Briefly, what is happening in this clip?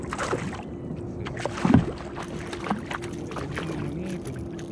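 Water sloshing and splashing around a fishing kayak as a small hooked fish is reeled in and thrashes at the surface beside the hull, with scattered clicks and knocks from the tackle and hull.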